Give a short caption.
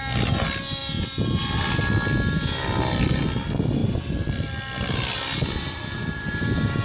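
Radio-controlled helicopter flying aerobatics overhead, its motor and rotor whine wavering up and down in pitch as the rotor speed and load change through the manoeuvres. Gusty wind noise rumbles on the microphone underneath.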